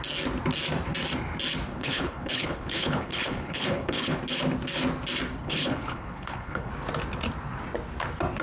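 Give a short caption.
Hand ratchet with a 10 mm socket, swung back and forth to back off nuts.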